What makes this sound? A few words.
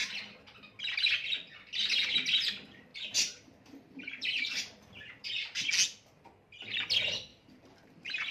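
budgerigar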